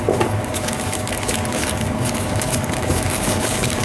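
Plastic packaging bag and cardboard box rustling and crinkling as they are handled, with light irregular clicks and taps.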